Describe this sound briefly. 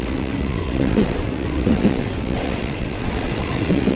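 Freight train of autorack and tank cars rolling past, a steady rumble with the clickety-clack of wheels over rail joints.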